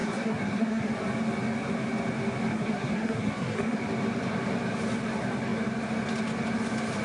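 Steady mechanical drone of commercial kitchen equipment, a constant hum with no change in level, with a few faint metal clicks of tongs against a steel colander.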